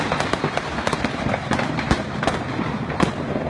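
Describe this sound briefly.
A truckload of firecrackers burning and exploding: a dense, continuous crackle of small bangs.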